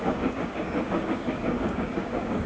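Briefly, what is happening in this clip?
Steam locomotive approaching, its chimney exhaust beating in a fast, even rhythm that grows steadily louder as it nears.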